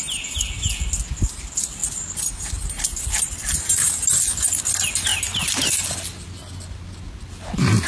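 Boston Terrier puppy running up over the grass with a tennis ball in its mouth: a rustling, scuffing noise that grows loudest around the middle and dies away about five and a half seconds in. Short falling bird chirps repeat in clusters behind it.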